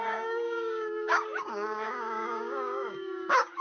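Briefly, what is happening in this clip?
Several dogs howling together in a drawn-out chorus, their overlapping voices sliding up and down in pitch.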